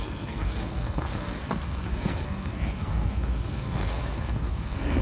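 A steady, high-pitched chorus of insects, with faint footsteps of someone walking a trail.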